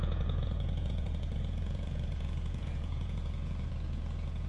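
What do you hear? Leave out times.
Two-stroke gas pole saw idling.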